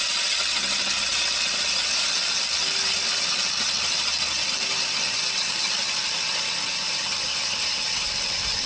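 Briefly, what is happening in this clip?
Cordless drill driving an ice auger, boring a hole through lake ice: a steady motor whine with the grinding of the auger in the ice.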